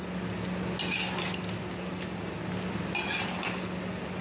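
Wooden spatula stirring and scraping thick jackfruit curry around a frying pan, with scrapes about a second in and twice around three seconds in, over a low steady hum.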